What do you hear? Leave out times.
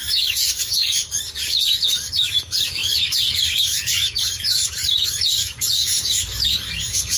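A flock of budgerigars chattering: many short, high chirps overlapping in a continuous warble.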